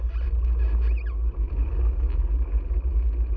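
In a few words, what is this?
wind noise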